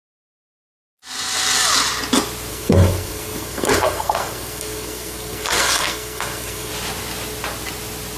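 Silence for about a second, then hands handling a black ABS plastic project box as its lid is lifted off: a brief rustle and a few knocks and taps, the loudest about three seconds in.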